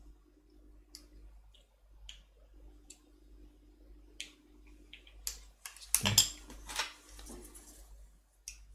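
Light plastic clicks and rattles as a USB flash drive's black plastic casing is handled and fitted over its circuit board, with a cluster of louder clicks about five and a half to six and a half seconds in.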